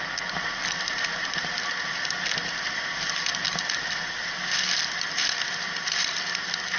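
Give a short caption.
Harvest machinery running close to the microphone during the rapeseed harvest: a dense, continuous mechanical clatter of fine rattles and clicks over a steady whine.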